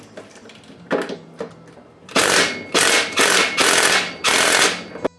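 Cordless DeWalt impact driver hammering in five short trigger bursts on the nut at the rod end of a power steering cylinder, starting a little under halfway in. The nut is backed by a locking nut, so both nuts are being driven at once.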